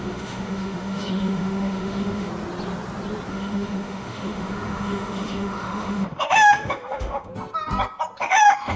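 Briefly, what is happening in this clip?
Honeybees buzzing in a steady, low hum as they fly at the hive entrance.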